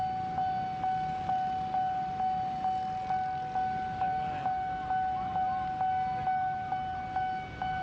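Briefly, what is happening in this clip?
Railway level-crossing warning bell ringing: one steady pitched ding repeated over and over while the barrier is down, warning of an oncoming train.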